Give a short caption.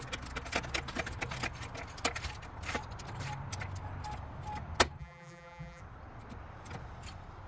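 Metal clicks and clanks from a floor jack being worked under a car and jack stands being set, with a low steady rumble beneath.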